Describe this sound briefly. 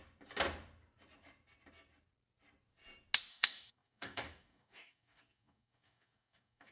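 Paper cut-outs being handled on a tabletop: faint scattered rustles and light taps.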